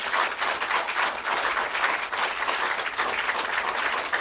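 A crowd applauding steadily, many hands clapping at once.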